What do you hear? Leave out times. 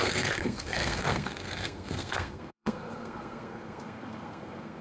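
Kitchen handling noises in short bursts with quiet gaps: a stainless steel ice cream scoop scraping through ice cream in a paper tub and clicking its release lever as it drops scoops into a waffle bowl, with light rustles and clinks.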